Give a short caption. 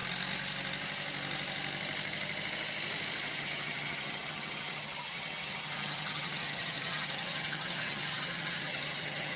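Diesel engine of heavy earthmoving machinery running steadily.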